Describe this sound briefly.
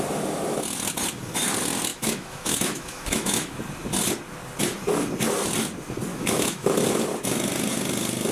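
Hydraulic pile-driving rig on an excavator running steadily.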